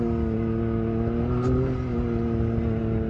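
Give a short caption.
Can-Am Maverick X3 side-by-side's turbocharged three-cylinder engine running at a steady cruise.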